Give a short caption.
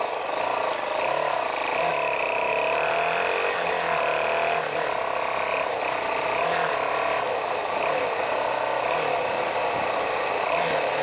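Motorcycle engine running while riding through city traffic, with the noise of surrounding cars and wind.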